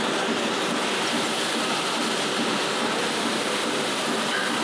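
Three-brush floor scrubber running, its electric motor and rotating brushes scrubbing a concrete floor with a steady rushing noise.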